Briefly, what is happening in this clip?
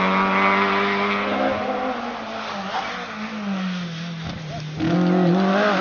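Rally cars on a tarmac special stage coming through one after another at full throttle, engines revving hard and climbing through the gears with quick drops in pitch at each shift.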